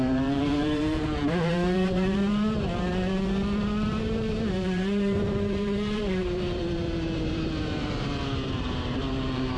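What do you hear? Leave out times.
2006 KTM EXC 125 two-stroke single-cylinder engine being ridden, its revs rising and falling several times.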